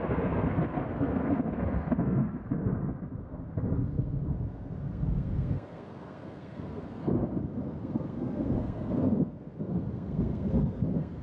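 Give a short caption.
Thunder.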